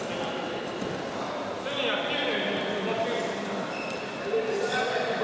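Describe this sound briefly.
Indistinct voices and calls, echoing in a large sports hall over a steady hubbub.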